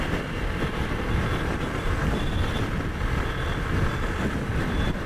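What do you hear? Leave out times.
Motorcycle riding in traffic: wind buffeting the helmet-mounted microphone over the low rumble of the bike's engine, steady throughout.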